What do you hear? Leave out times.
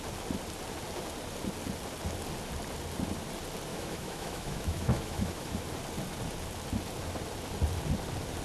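Heavy rain drumming on a car roof: a steady hiss with frequent, irregular dull thumps, some of them loud.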